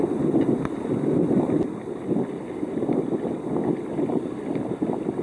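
Wind buffeting the microphone: a rough, gusting rumble that rises and falls every second or so, with no engine tone.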